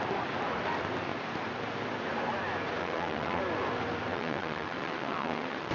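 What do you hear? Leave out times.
CB radio receiving on a weak signal.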